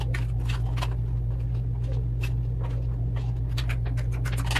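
Small irregular plastic clicks and scrapes as the threaded neck of a toothpaste tube is screwed into a plastic toothpaste dispenser, with a steady low hum underneath.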